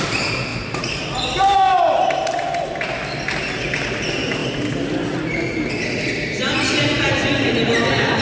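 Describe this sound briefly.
Badminton rallies in a large, echoing sports hall: irregular sharp racket strikes on the shuttlecock, squeaking shoes on the court floor, and players' voices across the hall.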